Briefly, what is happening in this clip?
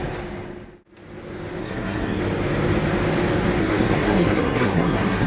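Manchester Metrolink tram running on the line, heard from inside the driver's cab.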